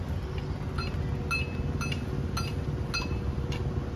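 Short ringing metallic clinks, metal striking metal about twice a second, over the steady low rumble of a heavy construction machine's engine running.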